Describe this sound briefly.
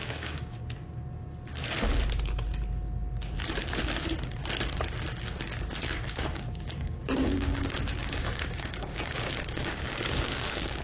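Plastic packaging crinkling and rustling as a snack bowl is pulled out of a plastic mailer bag and wrapping.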